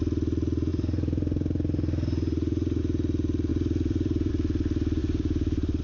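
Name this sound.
ATV engine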